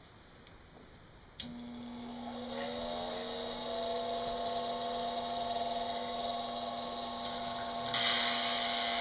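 Lionel 265E Commodore Vanderbilt toy train locomotive's electric motor and transformer powering up: a click as the power comes on, then a steady hum and a motor whine that rises and settles to a steady pitch. About seven and a half seconds in, a hiss joins.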